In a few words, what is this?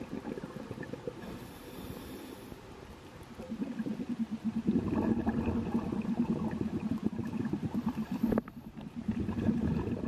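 boat motor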